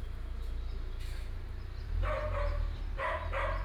溫泉路125號, Checheng Township - Small village
In front of the store, traffic sound, Dog barking, Birds sound, Small village